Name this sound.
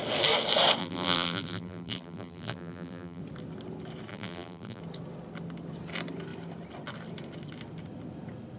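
filter screen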